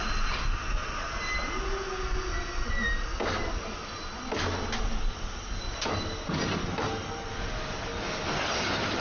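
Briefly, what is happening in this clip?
Freight train rolling past.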